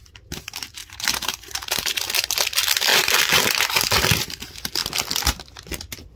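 Panini Fortnite Series 3 trading card pack wrapper being torn open and crinkled by hand: a crackling rustle that builds, is loudest in the middle, and fades near the end.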